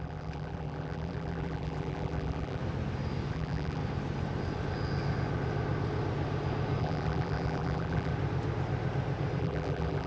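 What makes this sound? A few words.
tugboat engine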